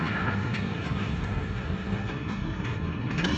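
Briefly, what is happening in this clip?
Steady road traffic and engine noise.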